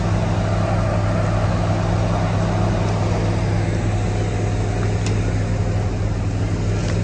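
Diesel locomotive engine running steadily as a low, even hum with a faint higher tone. It comes in suddenly just after the start.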